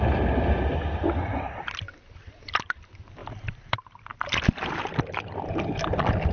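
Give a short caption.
Muffled underwater rumble and bubbling picked up by an action camera in a swimming pool.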